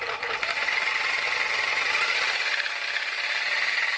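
Cheap Chinese-made electric tufting gun running in the air with no cloth, its motor driving the needle back and forth in a loud, rapid mechanical clatter with a steady whine.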